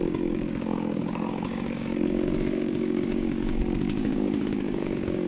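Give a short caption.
Gas chainsaw with a long 36-inch bar cutting into a stump. The engine revs and dips, drops to idle.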